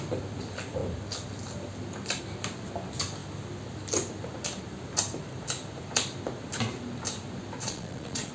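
Hard-boiled eggs being cracked and peeled by hand: faint, irregular small clicks of shell breaking, a few sharper ones in the middle.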